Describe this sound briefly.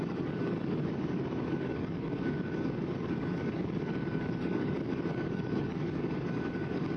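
Steady cabin noise of a Boeing 737 in flight, heard from a seat by the wing: an even, dense rumble of jet engines and rushing air, with a faint steady high whine on top.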